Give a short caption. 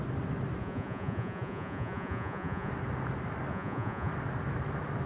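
Steady low hum of idling vehicle engines with street noise, a faint constant tone running under it.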